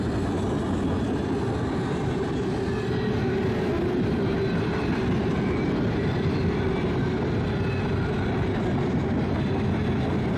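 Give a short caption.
A long CSX manifest freight train's cars rolling steadily past at track side: a continuous rumble with wheels clattering over the rail joints.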